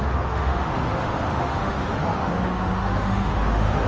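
Road traffic on the bridge roadway: a steady low rumble of passing cars.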